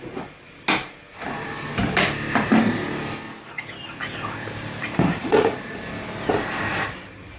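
Knocks and clatter of kitchen things being handled: a ceramic bowl set down on a concrete floor and the plastic lid of a milk-formula tin opened, with rustling and scraping between. It stops about six and a half seconds in.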